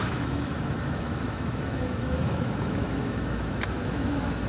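Steady ventilation and air-conditioning noise of a restaurant dining room, with a sharp click just after the start and another about four seconds in, as a fried chicken flauta is dipped and bitten.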